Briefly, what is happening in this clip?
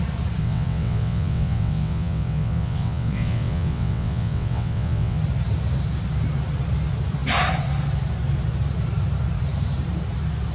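Outdoor forest ambience: a steady high insect drone over a low steady rumble.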